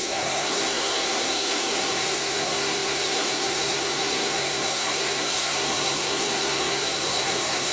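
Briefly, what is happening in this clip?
Holzfforma G388 two-stroke chainsaw held at full throttle, cutting through a log.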